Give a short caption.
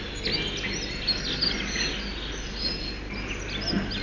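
Woodland birds chirping and calling, many short whistles and chirps overlapping, over a low steady hum.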